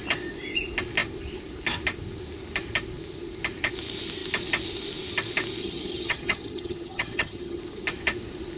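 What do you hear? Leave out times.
Twin-cylinder model marine steam engine and its steam-powered boiler feed pump running steadily with 50 psi of steam pressure, with a steady hiss.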